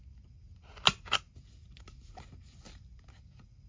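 Scissors snipping paper: two quick, sharp snips about a second in, with a few fainter clicks from handling.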